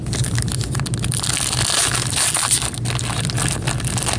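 Plastic-foil wrapper of a hockey card pack crinkling and tearing as it is ripped open by cotton-gloved hands: a dense run of crackles beginning about a third of a second in and growing busier after about a second.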